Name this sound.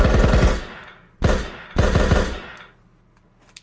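cricket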